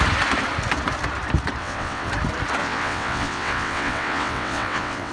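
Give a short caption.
Human-powered wooden treadwheel snow-cone machine running, its ice shaver grinding ice with a steady coarse hiss over the rumble of the turning wheel.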